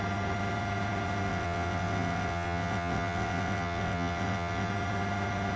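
Steady helicopter cabin drone heard through the intercom: an even hum with several constant tones, unchanging throughout.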